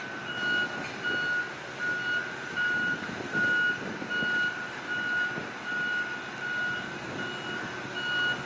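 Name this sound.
reversing alarm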